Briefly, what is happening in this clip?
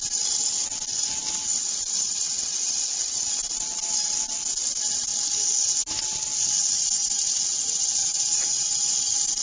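Cordless angle grinder running steadily with a worn flap disc, sanding old paint and rust off a model steam engine's metal baseplate down to bare metal. A constant high motor whine sits under a loud hiss of abrasive on metal.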